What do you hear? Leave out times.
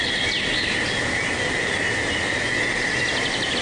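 Birds chirping over a steady high-pitched tone, with a few faint knocks as the narrow-gauge steam locomotive 99-4511 rolls slowly along the track while shunting.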